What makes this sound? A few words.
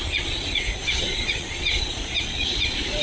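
bird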